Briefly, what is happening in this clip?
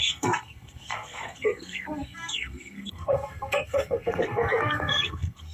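Hen clucking in a string of short calls.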